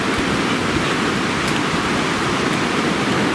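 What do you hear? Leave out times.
Steady rush of a fast mountain river flowing over rocks, heard from a suspension bridge above it.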